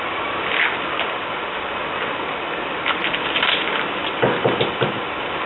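Paintbrush stippling resin into fiberglass cloth in a boat deck mold: scattered short taps and clicks, a couple early on and two small clusters in the second half, over a steady background hiss.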